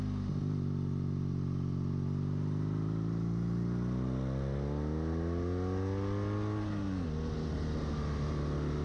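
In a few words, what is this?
motorcycle engine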